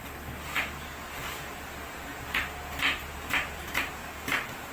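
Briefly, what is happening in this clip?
Kitchen knife cutting a raw peeled potato into pieces, each stroke ending in a sharp tap on a plastic cutting board.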